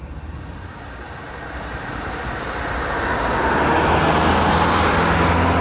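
A car driving past on the road: tyre and engine noise grow louder to the closest point about four to five seconds in, with a steady engine note, then begin to fade as it moves away.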